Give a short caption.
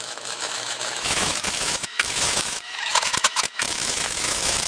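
Electric arc welding on the stacked steel plates of a Damascus billet.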